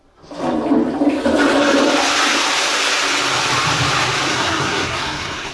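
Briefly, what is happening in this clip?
A 1980s high-level Twyfords Classic cistern flushing into an Armitage Shanks Magnia pan.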